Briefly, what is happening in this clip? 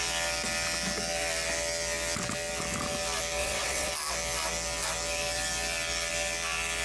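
Electric pet-grooming clippers running with a steady buzz as they cut through a dog's thick coat. Scattered sharp clicks and knocks sound over the buzz.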